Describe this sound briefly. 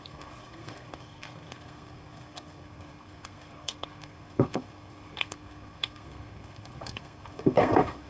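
Small metal parts of a Westclox Baby Ben Style 7 alarm clock movement being handled and taken apart with fingers and pliers: scattered light clicks.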